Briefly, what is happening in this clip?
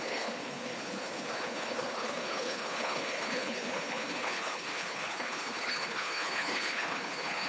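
Pet grooming blow dryer running steadily, blowing air through its ribbed hose to dry a wet kitten after its bath: an even rush of air with a faint steady whine on top.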